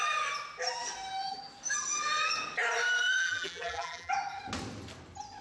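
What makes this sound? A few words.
dog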